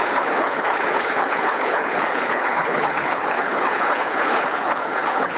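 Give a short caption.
Audience applauding steadily.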